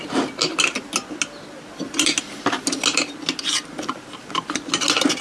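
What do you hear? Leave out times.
Irregular metallic clicks and clinks of a ratchet torque wrench and a screwdriver working against the aluminium of a moped engine, with small clusters of ticks between quieter gaps.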